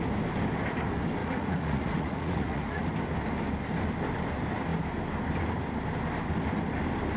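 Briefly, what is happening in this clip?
Amar maize dehusker-sheller running under load, a steady dense clatter as husked cobs ride the elevator into the drum and are shelled.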